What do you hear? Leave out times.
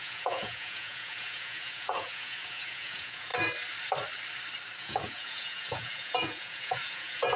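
Diced chicken breast sizzling in oil in a square skillet, with a steady hiss, while a wooden spoon stirs it, knocking and scraping against the pan at irregular moments.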